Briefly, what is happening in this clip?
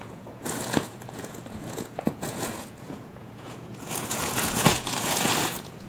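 Thin plastic bread bags crinkling and rustling as a cat noses and paws at the bagged buns.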